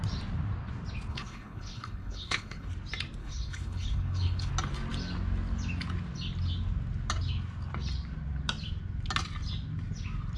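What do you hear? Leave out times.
Metal spoon and fork clinking and scraping against a ceramic soup bowl in many short, irregular clicks. Small birds chirp in the background.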